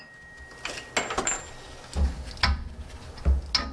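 Irregular metal clinks and knocks of tools and steering linkage parts being handled under a truck's front end, with a few dull thumps in the second half.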